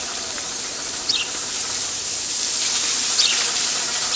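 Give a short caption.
Birds calling outdoors, many short high chirps scattered through.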